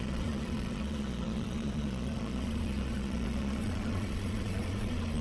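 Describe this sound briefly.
Heavy earthmoving machine's diesel engine running continuously.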